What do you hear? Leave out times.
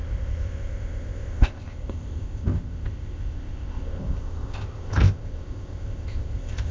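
Volvo EWR150E wheeled excavator's diesel engine running steadily.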